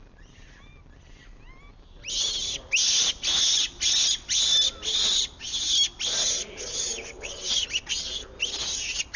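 A loud series of about fifteen short, harsh animal calls, roughly two a second, starting about two seconds in and going on until just before the end.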